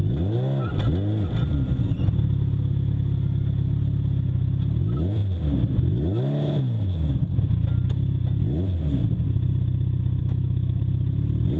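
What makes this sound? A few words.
race car engine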